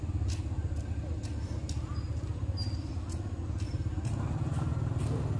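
A small engine running steadily, getting louder about four seconds in, with scattered light clicks over it.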